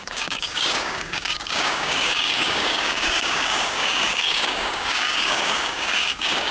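Skis scraping and crunching over packed snow, an irregular crackly hiss.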